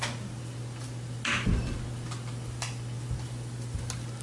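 A few separate sharp clicks and taps over a steady low hum, the loudest click about one and a half seconds in followed by a soft thump.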